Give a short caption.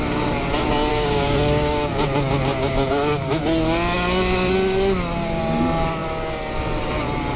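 A KTM 65 dirt bike's small two-stroke single-cylinder engine under way, its pitch rising and falling again and again with the throttle as it is ridden.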